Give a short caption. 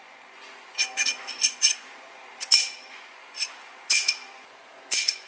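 Irregular sharp metal clinks, each with a short ring, as the steel parts of a combined drawbar wrench and spring-loaded sliding hammer tool knock together while it is handled.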